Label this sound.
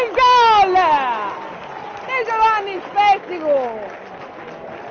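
commentator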